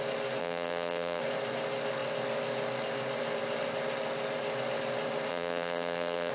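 Weisan CJM360 metal lathe's spindle running steadily in reverse, driven by its motor through a newly fitted frequency inverter: an even mechanical hum with a steady whine.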